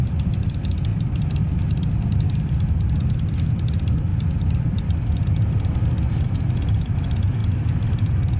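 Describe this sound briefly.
Steady low rumble of engine and road noise heard from inside a moving road vehicle.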